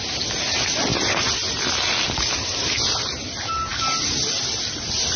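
Rice plants rustling as stalks are pulled up by hand, over a steady hiss, with a few faint snaps.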